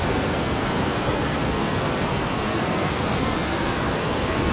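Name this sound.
waterfall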